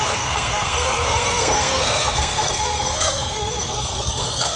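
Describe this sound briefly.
Electric motor and gearbox of a radio-controlled scale pickup truck whining, rising and falling in pitch with the throttle as it drives through mud and water.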